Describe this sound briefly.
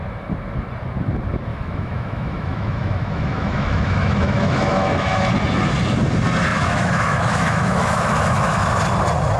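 Ryanair Boeing 737-800's twin CFM56 jet engines at takeoff power as it rolls, lifts off and climbs away.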